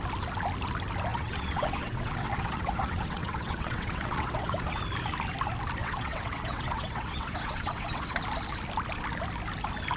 Indian Camp Creek, Foristell, Missouri, USA - Indian Camp Creek
Recording from the bank of Indian Camp Creek.